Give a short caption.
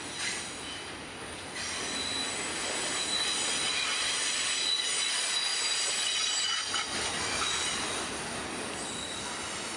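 Wheels of double-stack container well cars squealing against the rail as a freight train rolls through a curve, over the steady rumble of the passing cars. The high-pitched squeal comes and goes in bursts.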